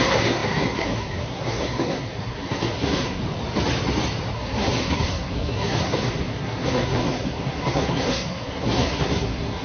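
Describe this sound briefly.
Long freight train of container wagons passing through a station at speed.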